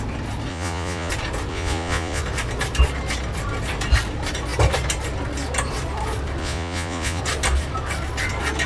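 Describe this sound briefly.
Small metal clicks with rubbing and scraping as a bolt is threaded and turned into a motorcycle pannier mount.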